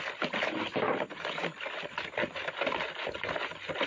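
Wire whisk stirring liquid in a plastic mixing bowl: a fast, uneven clatter of the wires against the bowl with the liquid swishing.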